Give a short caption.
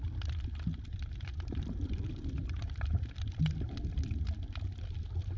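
Water heard through a submerged camera.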